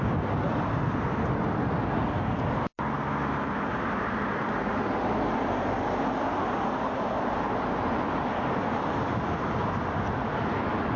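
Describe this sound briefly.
Steady road traffic noise from cars passing on the adjacent road, a continuous hiss of tyres and engines.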